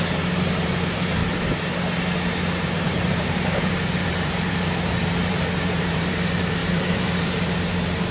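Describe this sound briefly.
Class 66 diesel locomotive and its container wagons passing on the rails: a steady low diesel hum and rolling rumble.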